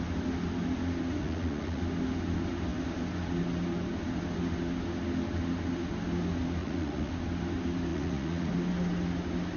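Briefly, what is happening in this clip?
A houseboat's motor running steadily under way, a continuous low drone with a few steady hum tones.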